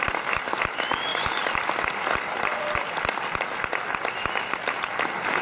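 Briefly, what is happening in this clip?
Audience applauding.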